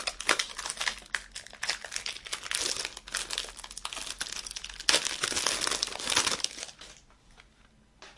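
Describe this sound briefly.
Plastic shrink wrap being torn and crinkled off a CD jewel case.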